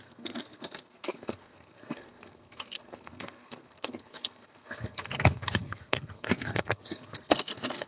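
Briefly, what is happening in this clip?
Carrera Hellcat mountain bike rattling and jangling over a rough cross-country trail: a constant irregular clatter.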